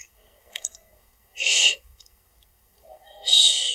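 Soft, airy whispered breaths close to the microphone, like drawn-out 'shh' or 'hoo' sounds: one fading at the start, a short one a little before two seconds in and a longer one near the end. A small mouth click falls between them.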